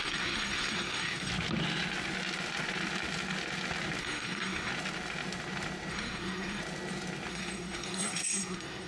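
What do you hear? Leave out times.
Buttered bread sizzling softly as it fries in a cast-iron skillet.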